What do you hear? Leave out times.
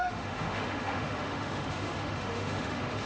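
Steady din of idling engines and distant voices at a busy ferry terminal.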